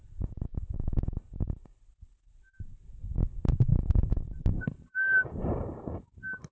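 Rustling and thumping from a handheld phone being moved about, followed by several short, high whistle tones at one steady pitch near the end.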